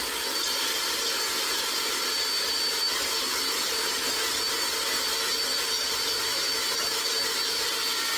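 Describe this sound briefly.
Electric hand mixer running steadily, its beaters whipping egg whites in a glass bowl.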